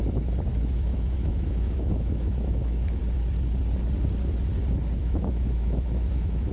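A boat's engine running steadily, with wind buffeting the microphone.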